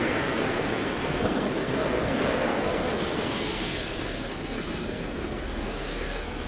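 Sea surf washing ashore: a steady hiss of waves that swells and ebbs, with a brighter, hissier wash in the second half that stops abruptly near the end.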